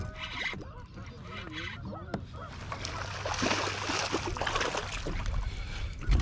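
Geese honking over a low rumble, with a stretch of hiss in the middle and a loud thump near the end.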